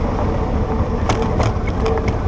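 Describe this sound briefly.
Motorcycle engine running steadily under way on a rough gravel dirt road, with scattered clicks and knocks from the bumpy surface.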